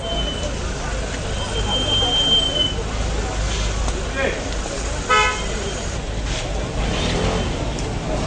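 A short, sharp car horn toot about five seconds in, the loudest sound. Under it are a steady low rumble of street traffic and scattered voices of a crowd standing in the street.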